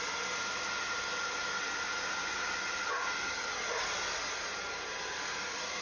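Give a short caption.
Handheld hairdryer running continuously, a steady rush of air with a faint constant whine, blowing fluid acrylic paint across a canvas; the rush swells and eases a little as the dryer is moved about.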